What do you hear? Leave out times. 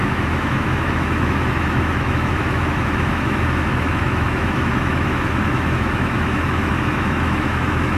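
Heavy diesel machinery engines running steadily.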